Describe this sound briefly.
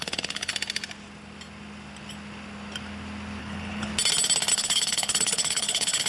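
Red handheld hydraulic breaker hammering into a concrete slab in four long spells with short pauses between them. Through the pauses the hydraulic power pack driving it keeps up a steady low engine hum.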